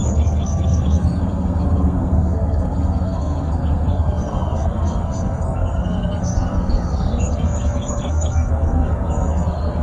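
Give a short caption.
Songbirds singing at dawn.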